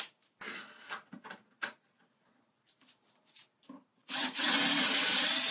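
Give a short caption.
Cordless drill boring dowel holes through a dowel jig's bushing into a clamped wooden board.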